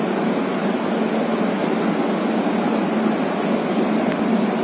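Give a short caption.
Steady, even room noise with no words, with faint scattered clicks throughout.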